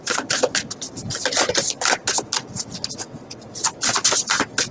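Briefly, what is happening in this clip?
Tarot cards being shuffled by hand: an irregular run of quick paper snaps and flicks.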